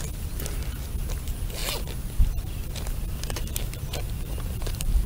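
Zip seal of a small plastic Ziploc bag being worked with the fingers: scattered soft clicks and plastic crinkling.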